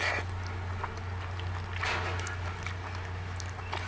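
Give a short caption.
Close-miked eating: chewing and wet mouth sounds from rice and dal eaten by hand, with many faint clicks.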